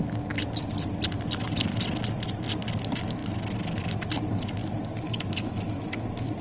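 Kitten suckling on an older cat's belly fur, making soft, quick, irregular wet smacking clicks. This is dry comfort-suckling on a cat that has no milk.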